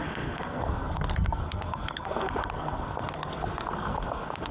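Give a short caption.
Kayak paddle strokes splashing through shallow, fast-flowing floodwater, with many sharp raindrop ticks on the camera all through.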